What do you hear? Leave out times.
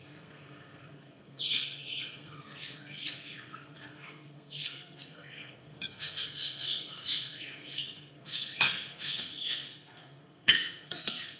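Caged pet bird chirping and squawking in runs of quick high calls, with metal spoon and fork clinking against the bowls.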